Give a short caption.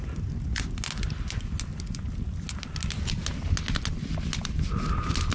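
Small campfire of thin dry sticks crackling, with irregular sharp pops over a low steady rumble.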